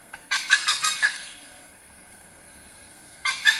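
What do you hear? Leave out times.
Oriental pied hornbill calling.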